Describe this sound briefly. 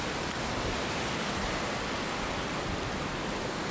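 Steady rush of wind and small waves washing on the shore.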